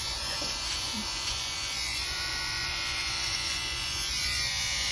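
Electric hair trimmer buzzing steadily as its blade trims a man's eyebrows.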